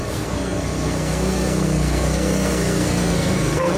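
A motor vehicle's engine running close by, a low steady hum that grows louder over the first two seconds and then holds.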